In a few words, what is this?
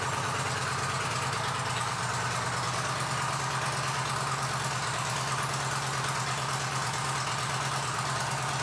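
motorcycle engine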